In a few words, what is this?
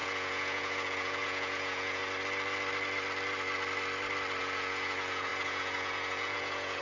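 ice auger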